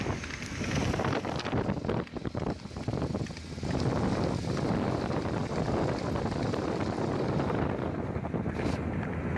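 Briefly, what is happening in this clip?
Wind buffeting the microphone of a phone filming from a moving vehicle, over the vehicle's road and engine noise.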